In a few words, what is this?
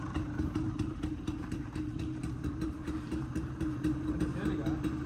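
engine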